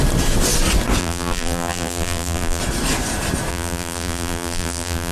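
Chalk scratching on a chalkboard as a word is written, a run of short scratchy strokes.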